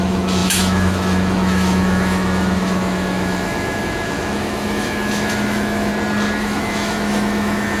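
Electric hair clipper or trimmer humming steadily as it works along the beard line, its pitch stepping up slightly about four seconds in. One sharp click a little under a second in.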